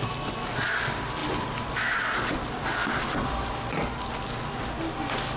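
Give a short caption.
Short raspy squirts from a plastic squeeze bottle sputtering sauce over gimbap rolls, and a kitchen knife chopping through the rolls onto a wooden cutting board in a few sharp knocks.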